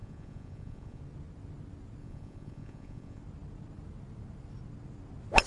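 A golf driver striking a teed-up ball: one sharp crack about five seconds in, over a steady low background rumble.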